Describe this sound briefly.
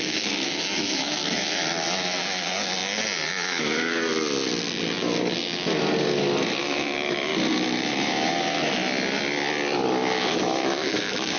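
Modified 125cc four-stroke underbone motocross bikes racing. Their engines overlap, revving up and down in pitch as the riders accelerate, shift and back off through the track's turns and jumps.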